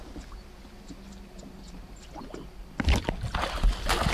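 A largemouth bass striking a topwater frog lure in shallow, duckweed-covered water: quiet, then a sudden splash about three seconds in, with two sharp hits and churning water to the end.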